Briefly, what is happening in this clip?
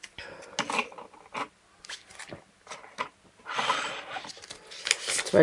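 Banknotes being handled and counted by hand: crisp crinkling and flicking rustles of the notes.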